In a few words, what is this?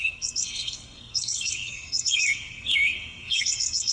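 animal calls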